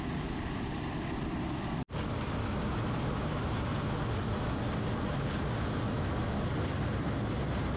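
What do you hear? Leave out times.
Combine harvester running steadily, a loud continuous engine and machinery drone with a low rumble.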